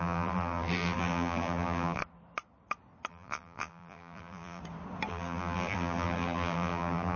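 A knife being batoned through a small stick of wood: a wooden baton strikes the spine of the knife six times in quick succession, about three blows a second, followed by two fainter knocks.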